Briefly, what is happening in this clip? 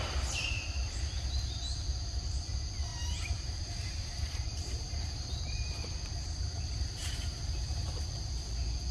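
Forest ambience: a steady, high-pitched insect drone under a constant low rumble, with a few short chirps scattered through.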